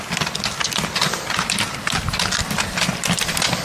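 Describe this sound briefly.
Roller-ski pole tips striking asphalt: a quick, irregular run of sharp clicks as skate-technique roller skiers pole past, over a low rumble of the wheels on the road.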